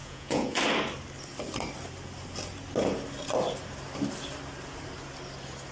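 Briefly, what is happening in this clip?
A few light knocks and clatters of small wooden pieces being picked up, handled and set down on a workbench.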